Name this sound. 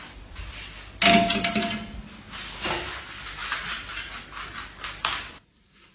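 cat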